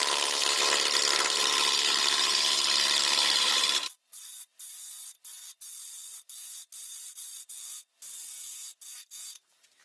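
Bowl gouge cutting into a spinning four-piece walnut blank on a wood lathe: a loud, harsh, even cutting noise that stops suddenly about three and a half seconds in. After that there is a much quieter sound that cuts in and out.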